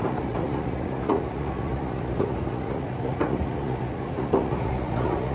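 Footsteps knocking on a metal gangway, sharp single knocks roughly once a second, over a steady low hum.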